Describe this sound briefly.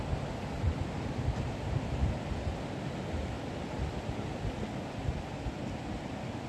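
Steady rushing outdoor noise, with wind buffeting the microphone in low gusts.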